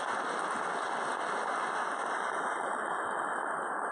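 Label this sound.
applause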